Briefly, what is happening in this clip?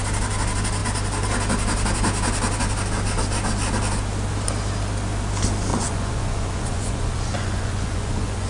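Coloured pencil scratching on drawing paper in runs of quick, short shading strokes, over a steady low electrical hum.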